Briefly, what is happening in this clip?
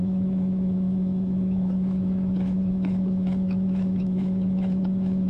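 A steady low hum throughout.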